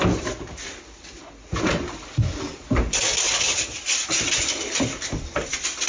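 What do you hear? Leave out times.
Irregular knocks, clunks and scraping from hands-on work at a cast-iron vent stack: a rubber coupling and plastic fittings being handled and fitted onto the cut pipe.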